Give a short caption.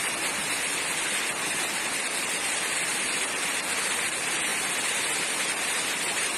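Heavy rain falling steadily, a loud, even hiss without letup.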